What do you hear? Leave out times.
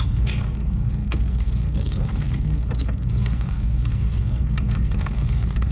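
Small handling clicks and rustles from threading a thermal-transfer ribbon around the spindles and printhead of a Zebra ZT410 label printer.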